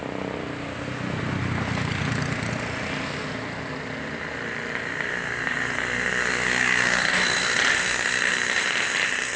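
Road traffic: a motor vehicle passing close by, its engine loudest about one and a half seconds in, followed by a steady rush of engine and tyre noise that cuts off suddenly near the end.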